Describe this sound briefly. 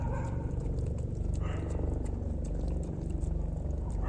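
A dog eating curd rice from a metal plate: wet chewing and lapping, with many small clicks of mouth and food against the plate. A steady low hum runs underneath.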